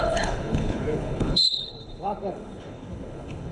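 A referee's whistle, one short shrill blast about halfway through that halts the wrestling bout, with shouts from the hall just before it.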